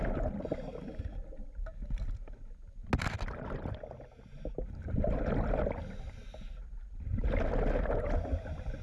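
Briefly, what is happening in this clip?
A scuba diver breathing underwater.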